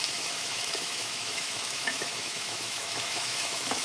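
Chopped vegetables sizzling as they sauté in hot oil in an enamelled cast-iron pot, with a few light taps and scrapes of a silicone spatula stirring them.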